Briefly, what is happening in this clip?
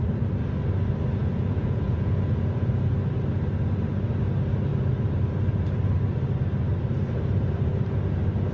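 Steady road noise of a car cruising at motorway speed, heard from inside the cabin: a constant low rumble of tyres and engine with a faint steady hum above it.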